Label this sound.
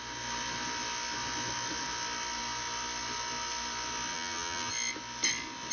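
key-cutting machine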